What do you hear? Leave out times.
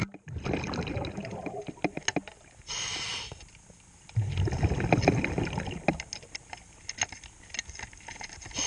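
Scuba diver breathing through a regulator underwater.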